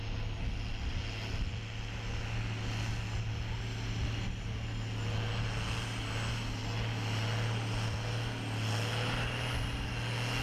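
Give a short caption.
Farm tractor's diesel engine running hard at a steady pitch under full load as it drags a weight-transfer pulling sled.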